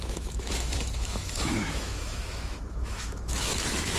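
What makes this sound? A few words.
plastic bag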